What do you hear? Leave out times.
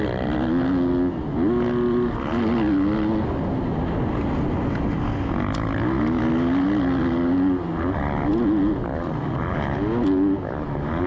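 Husqvarna motocross bike engine heard from on board, revving up and dropping back again and again as the rider accelerates and rolls off around the track, over a steady rush of wind and track noise, with a few brief knocks.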